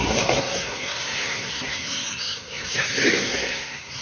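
Beach ambience: a steady hiss of wind and gentle surf, with birds chirping in short whistled calls throughout.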